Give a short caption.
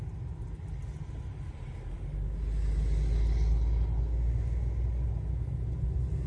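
Steady road and engine rumble heard inside the cabin of a moving car.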